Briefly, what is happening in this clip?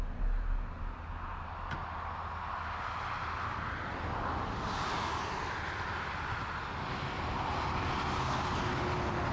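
Road traffic on a nearby highway.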